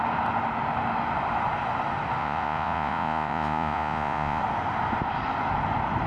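Steady rushing noise of distant engines, with a low hum that fades about a second in. About three seconds in comes the faint click of a putter striking a golf ball.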